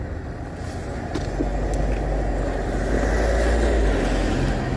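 A car passing on the road: a low engine and tyre rumble that swells about three to four seconds in, then fades.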